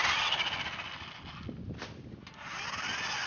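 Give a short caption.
Battery chainsaw cutting a tree limb.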